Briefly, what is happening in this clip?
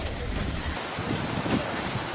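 Heavy rain mixed with hail pelting the ground and parked cars: a dense, steady hiss speckled with small ticks of impact.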